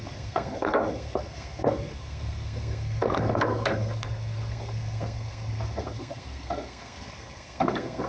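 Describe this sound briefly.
A fox and a cat moving on a board right by the microphone.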